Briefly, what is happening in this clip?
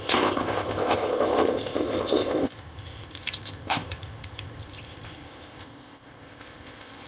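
Water running and splashing in a stainless-steel sink while a plastic basket holder is scrubbed, with knocks and clatters against the sink.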